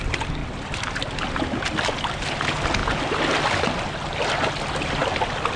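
Water splashing and trickling around a small boat, many small splashes and drips over a low steady hum.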